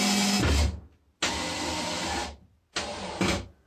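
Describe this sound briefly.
Parkside cordless drill-driver running in many short bursts as it drives screws into OSB panelling, its motor whine rising and falling in pitch and stopping and starting abruptly, with a few sharp knocks in between.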